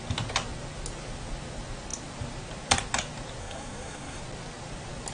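A few faint, scattered computer keyboard keystrokes and clicks as a block of code is copied and pasted, with a short run of them near the end.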